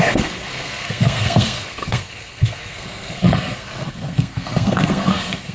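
An elephant pushing and butting a large rubber tractor tyre hung against a tree trunk: irregular dull thumps and scuffs, with a few sharper knocks near the start and about one and a half seconds in.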